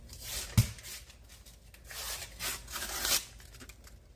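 Refrigerated biscuit-dough can being opened: a papery rip as the label is peeled, then one sharp pop about a second in as the spiral cardboard tube bursts along its seam, followed by a few seconds of cardboard tearing and rubbing as the tube is pulled apart. A brief metallic clink comes at the very end.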